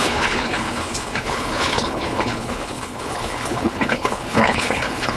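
French bulldog puppies play-fighting on a blanket: faint small puppy noises, rustling and scattered light clicks, with one brief louder sound about four seconds in.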